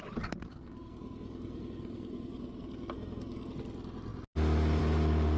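Mercury tiller outboard motor running at low throttle with a rapid, even firing. After an abrupt cut about three-quarters of the way in, it runs louder and steadier at higher throttle with the boat under way.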